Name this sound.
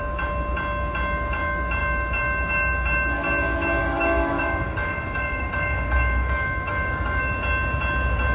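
crossing bell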